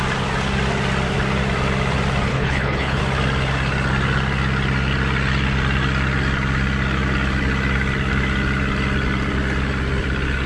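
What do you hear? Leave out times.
Boat engine running steadily, a low even drone with water and wind hiss over it.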